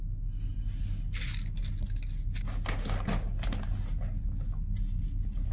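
A clear plastic bag rustling and crinkling in stops and starts as it is handled, with a few light clicks of small sequins.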